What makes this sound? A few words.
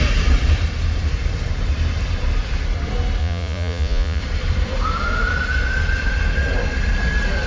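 steam whistle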